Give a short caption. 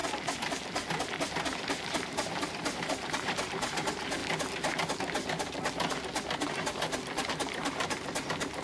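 Steam traction engine running with its flywheel spinning fast: a rapid, even mechanical clatter of the engine's motion.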